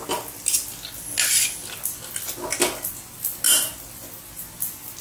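Metal spoons clinking and scraping against a stainless-steel pot and plate as jalebis are lifted out of sugar syrup: a handful of scattered light clinks, the sharpest about three and a half seconds in.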